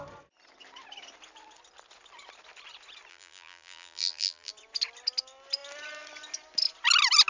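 Birds chirping in short quick bursts, about halfway through and again near the end, with a faint rising tone in between, over a quiet outdoor background with faint scattered clicks.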